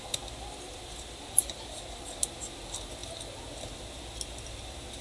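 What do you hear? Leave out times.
Scattered small clicks and taps of hand tools working on a smartphone's frame and display on a silicone repair mat.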